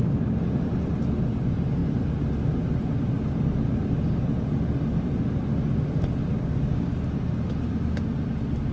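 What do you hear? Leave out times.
Pickup truck driving, heard from inside the cab: a steady low rumble of engine and road noise.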